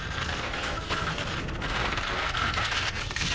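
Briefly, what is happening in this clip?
Skis scraping and chattering over hard, crusty snow at speed, under heavy wind rumble on a GoPro Hero10's microphone during a steep freeride descent.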